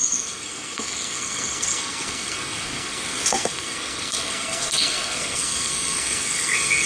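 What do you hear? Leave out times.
Forest birds calling, with several high, quickly falling whistles and scattered chirps over a steady outdoor background, plus a few sharp clicks.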